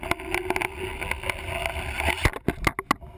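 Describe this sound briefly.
Muffled wind and water noise on a GoPro's waterproof housing, thick with rapid clicks and knocks.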